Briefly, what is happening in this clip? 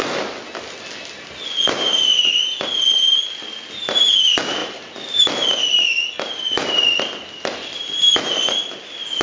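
Firecrackers and fireworks going off in a dense, irregular string of sharp bangs and crackling.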